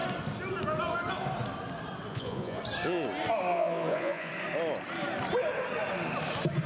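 Basketball game on a hardwood court: the ball being dribbled and bounced on the floor, sneakers squeaking in short sliding squeals, under a steady mix of players' and spectators' voices.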